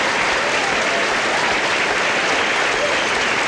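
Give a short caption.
Theatre audience applauding steadily, with a few faint voices calling out over the clapping.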